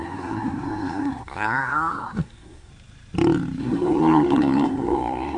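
A pair of lions mating, growling in two long calls. After a short pause, a louder second growl starts about three seconds in.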